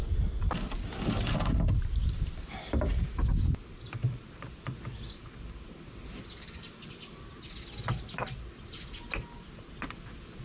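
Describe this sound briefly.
Scattered metallic clicks and knocks of hand tools and cable lugs as heavy cables are fastened onto boat battery terminals, with handling noise.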